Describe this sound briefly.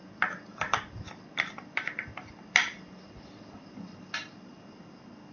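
Bottles and plastic cups being handled on a table: a run of short clicks and knocks.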